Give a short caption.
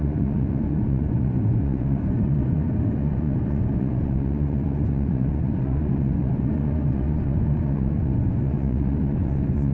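Steady, even cabin noise of a Boeing 737-900ER airliner descending on approach: the CFM56 turbofan engines and airflow heard from a window seat beside the wing, heaviest in the low end.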